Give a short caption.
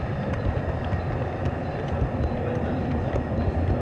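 Steady rolling rumble of O-gauge model freight wagons' wheels on the track, heard close up from a camera riding on the train, with occasional small clicks.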